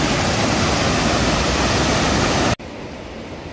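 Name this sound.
river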